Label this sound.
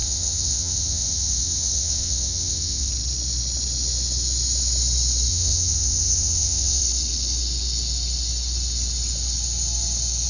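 cat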